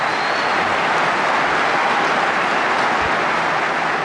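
Large audience applauding, a dense, steady clatter of clapping from a full hall.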